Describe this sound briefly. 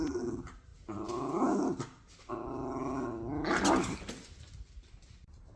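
A Jack Russell terrier growling in play while tugging on a plush toy.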